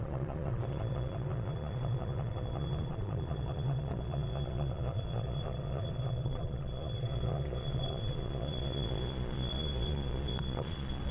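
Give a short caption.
Onewheel electric skateboard rolling over city pavement: a steady low rumble from its single hub-motor wheel on the road, with a faint tone that rises and falls slowly in pitch.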